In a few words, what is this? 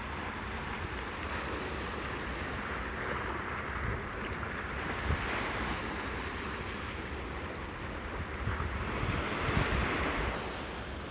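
waves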